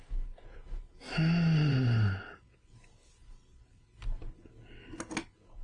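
A person's long voiced sigh, falling in pitch, starting about a second in. It is followed by a few short clicks near the end, such as a computer mouse makes.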